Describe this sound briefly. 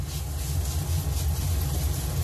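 Wooden spatula stirring and scraping fried rice in a frying pan, with a light sizzle, over a steady low hum.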